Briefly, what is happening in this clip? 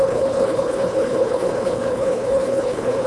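Steady machine hum with a strong mid-pitched drone and a fainter low hum, unchanging throughout.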